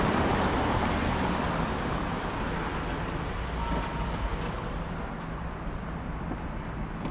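Volkswagen minivan pulling in and coming to a stop, its engine and tyre noise fading over the first few seconds. Near the end the car door is opened with one sharp latch click, followed by a couple of smaller clicks.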